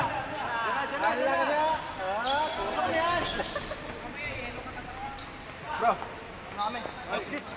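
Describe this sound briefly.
Basketball bouncing repeatedly on a wooden gym floor.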